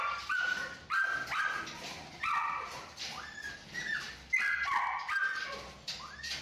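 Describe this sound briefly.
Kennel dogs: first a high, thin whine.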